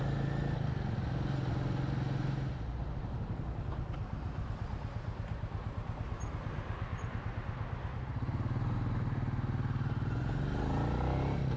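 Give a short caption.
Royal Enfield Meteor 350's single-cylinder engine under way.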